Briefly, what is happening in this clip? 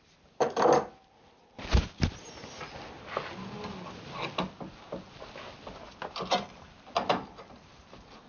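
Irregular metal clicks, clinks and knocks of steel spanners on the lock nut and fork cap of a motorcycle upside-down fork cartridge held compressed in a homemade spring compressor.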